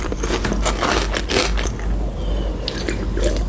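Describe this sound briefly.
Close-up chewing and crunching of ridged potato chips: many short, sharp crunches at an uneven pace.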